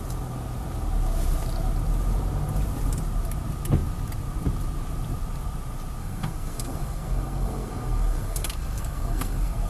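Car driving slowly in traffic, heard from inside the cabin: a steady low engine and road rumble with a few light clicks and rattles now and then.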